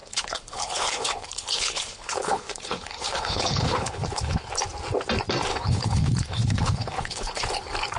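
Liquid poured from a small steel pot splashing onto rice on a banana leaf, then wet squelching and clicking as fingers mix the rice. A low, murmur-like sound stands out in the middle, loudest about six seconds in.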